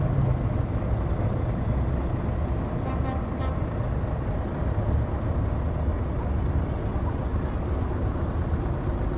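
Heavy truck diesel engines running at low revs as a Scania tractor unit pulls slowly away, with the next truck in the queue running close behind. A short double horn toot comes about three seconds in.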